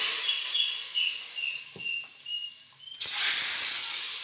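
Hot ghee tadka poured into cooked moong-masoor dal: a sudden loud sizzle that fades over about three seconds, then a second burst of sizzling about three seconds in. A thin high whistling tone runs under the first sizzle, falling slightly in pitch.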